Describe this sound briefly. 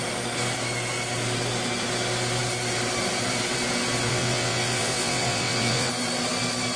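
Long-reach electric drywall sander running steadily against a ceiling, together with the shop vacuum drawing dust through its hose: a constant motor whine over a steady rushing hiss.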